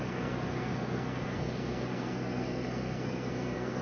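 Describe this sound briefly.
Tractor-driven grain-bag unloader running steadily, its auger pouring grain into a semi-truck trailer: a steady engine drone at a fixed pitch under a constant rush of noise.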